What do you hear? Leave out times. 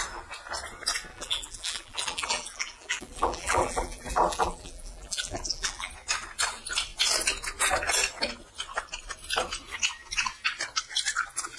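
People eating rice and chicken curry by hand: chewing and mouth sounds, with scattered clinks and scrapes of a spoon and fingers on steel plates.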